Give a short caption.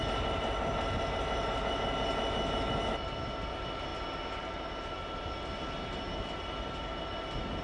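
Class 66 diesel-electric locomotive's EMD two-stroke diesel engine idling, a steady hum with a high held whine.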